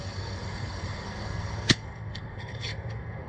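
Compressed air hissing through a tire chuck held on a motorcycle tire's Schrader valve for about two seconds as the tire is topped up. It ends in one sharp click as the chuck comes off the valve stem, followed by a few faint clicks.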